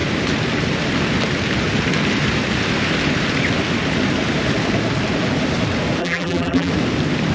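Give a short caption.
Steady rushing wind noise.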